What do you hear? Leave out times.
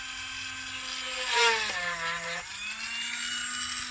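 Dremel rotary tool running at a steady high whine while drilling a hole in the rim of a plastic planter.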